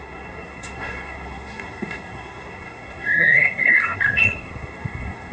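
White-rumped shama (murai batu) giving a short burst of quick, rising whistled notes about three seconds in. Under it is the rustle of a cloth cover being drawn over a bird cage.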